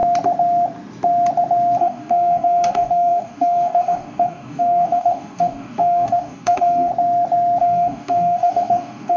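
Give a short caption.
Morse code sidetone from a Yaesu FT-950 transceiver's built-in keyer: a single steady tone of about 700 Hz keyed on and off in quick dots and dashes, character after character, as a touch paddle is worked.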